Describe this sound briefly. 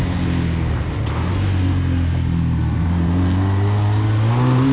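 SMC Barossa 250 quad's 250 cc twin-cylinder engine running under way. It holds steady.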